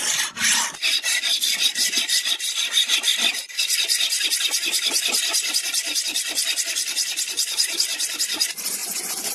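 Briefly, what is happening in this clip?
Steel sword blade being sharpened by hand, a flat abrasive tool scraped along its edge.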